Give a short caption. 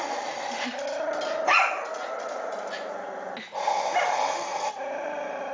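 Miniature pinscher growling steadily in long runs, stopping briefly for breath, with a few short sharp barks in between. It is guarding its baby doll against a reaching hand.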